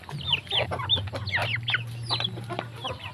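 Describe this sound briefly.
A flock of hens and young chickens feeding at a bowl: constant clucking and many short, high, falling peeps.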